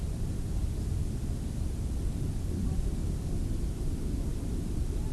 Hermann-Dorner-Allee, Berlin, Germany - New tram line at the Landschaftspark
Sitting in the meadow with microphone facing north-east with tram line on the right and park on the left.
Recorder: Tascam DR-05
28 November 2021, 14:09